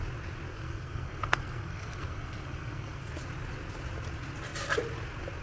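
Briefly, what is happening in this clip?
Steady low background hum with a few light clicks and taps scattered through it.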